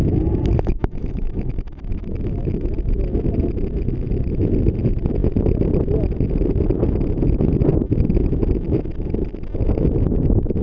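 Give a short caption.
Rigid inflatable boat running fast through heavy swell: a loud, steady rumble of motor, rushing water and wind.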